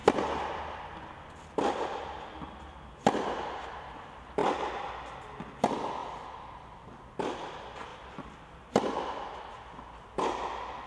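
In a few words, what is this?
tennis ball hit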